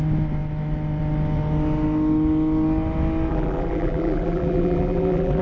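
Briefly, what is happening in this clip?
2022 Yamaha XSR900's 890 cc inline-three engine with a Kelpi shorty aftermarket exhaust, pulling in gear with its pitch climbing slowly.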